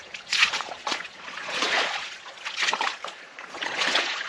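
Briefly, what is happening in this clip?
Rubber boots stepping and scraping in a shallow, muddy flooded channel.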